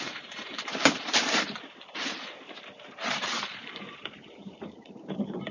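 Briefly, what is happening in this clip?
Scattered rustles and knocks of movement in a small room.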